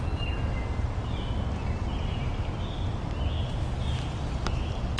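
Woodland ambience: small birds chirping over a steady low rumble, with one sharp click about four and a half seconds in.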